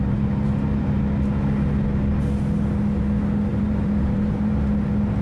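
Class 165 Turbo diesel multiple unit running, its diesel engine giving a steady drone with a constant hum over a low rumble.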